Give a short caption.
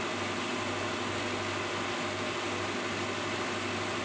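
Marine air-conditioning plant running: a steady machine hum with a low drone and a higher steady tone over a constant rushing noise.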